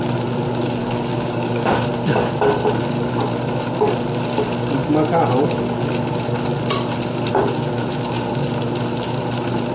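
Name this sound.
frying food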